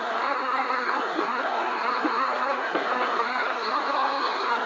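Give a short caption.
Steady rush of a fast-flowing river running high over its banks.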